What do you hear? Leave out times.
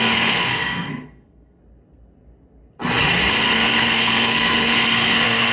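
Personal bullet-style blender blending a thick mix of nuts, dates and almond milk.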